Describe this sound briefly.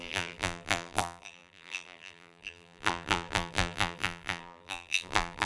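Bottom of a drinking glass pounding raw chicken breasts through a plastic bag on a countertop, to flatten and tenderize them so they cook evenly.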